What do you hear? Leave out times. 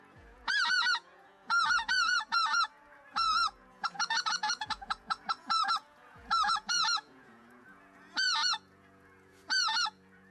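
Geese honking. A run of loud, evenly repeated calls opens.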